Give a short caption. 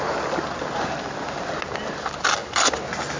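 Airsoft gear being handled close by on dry leaf litter: rustling and scraping, with a few sharp clicks.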